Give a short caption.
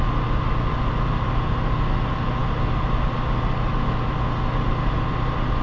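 Small Vortex electric fan running steadily: an even rush of moving air with a steady hum and a constant whine from the motor and blades.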